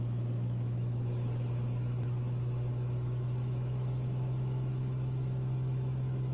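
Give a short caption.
Cessna light aircraft's engine and propeller droning steadily, heard from inside the cabin on approach to landing.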